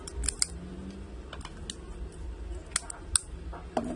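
Scattered small plastic clicks and ticks as a smartphone's opened frame and parts are handled and pressed between the fingers, with one sharper click a little over three seconds in.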